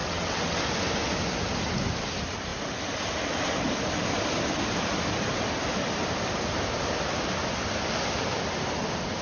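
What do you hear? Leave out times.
Sea surf breaking against a rocky shore.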